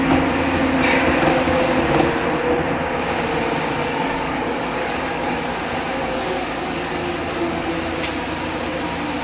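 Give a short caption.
Interior running noise of a Nagoya Municipal Subway Tsurumai Line 3000-series train.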